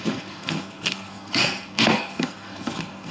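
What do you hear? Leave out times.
A blade scoring raw wholemeal and rye sourdough loaves on baking trays: a run of short, quick scratching strokes.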